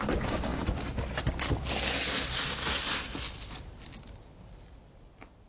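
Footsteps crunching on a dry dirt forest trail littered with leaves, fading away to near silence toward the end.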